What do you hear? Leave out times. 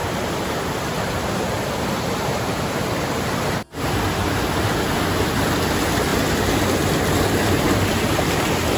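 A rocky mountain creek rushing over boulders and small cascades: a steady, even rush of water.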